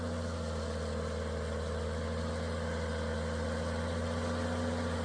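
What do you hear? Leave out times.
Large farm tractor's diesel engine running steadily under load as it pulls a subsoiler through the soil.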